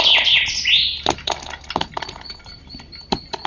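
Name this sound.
birdsong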